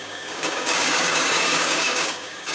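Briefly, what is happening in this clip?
Pillar drill driving a hole saw through a 1-inch steel tube held at 45 degrees in a tube notcher.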